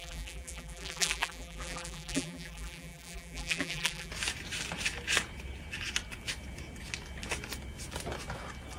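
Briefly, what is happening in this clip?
Paper banknotes being handled and folded: faint, irregular rustling and crinkling in short bursts.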